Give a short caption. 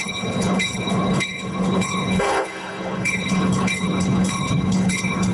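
Railroad grade-crossing bell ringing rapidly and evenly over a diesel locomotive's engine idling.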